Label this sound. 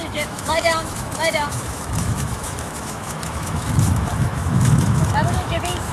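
voice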